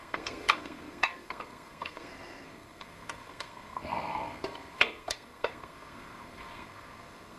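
Irregular metallic clicks and taps of a torque wrench and socket working a flywheel bolt as it is tightened, with a brief metallic ring about four seconds in.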